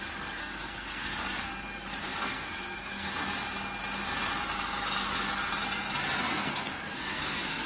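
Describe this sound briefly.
Automatic shrink-wrap packaging machine running: first a steady motor hum from the conveyor.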